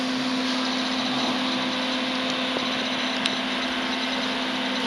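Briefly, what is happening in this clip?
A loud, steady mechanical whir with a constant low hum, like a fan or small motor running, broken by a few brief clicks.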